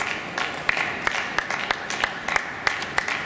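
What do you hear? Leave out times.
Audience applauding after a point in a table tennis match.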